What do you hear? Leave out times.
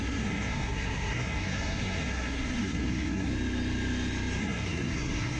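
Quad (ATV) engine running while the machine is ridden across a field, steady and loud.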